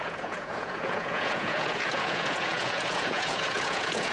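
Two-horse carriage on a gravel drive: hooves clopping and wheels crunching over gravel in a dense, irregular clatter that grows louder about one and a half seconds in as it draws near.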